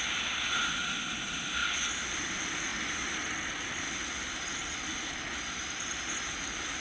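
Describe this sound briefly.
Jet ski engine and jet pump running steadily while under way, a constant rush with a thin high whine on top.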